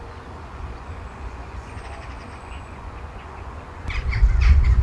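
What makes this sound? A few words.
crow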